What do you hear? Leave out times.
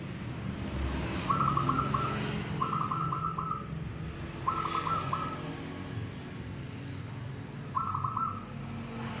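Zebra dove (perkutut) cooing.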